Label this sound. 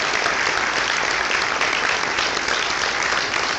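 applause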